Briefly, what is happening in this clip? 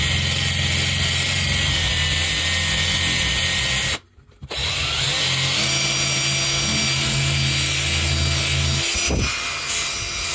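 Cordless drill spinning a polishing pad against a red tail light lens, buffing in rubbing compound. The motor runs at a steady speed in several long stretches, broken by short silent gaps.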